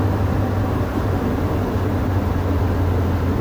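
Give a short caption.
Montreal Metro rubber-tyred train running at speed through the tunnel: a loud, steady low rumble.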